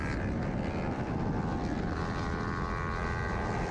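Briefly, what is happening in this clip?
Kawasaki Ninja 300's parallel-twin engine at race speed, its pitch climbing through the revs and falling back again and again as the rider shifts, over a heavy rush of wind.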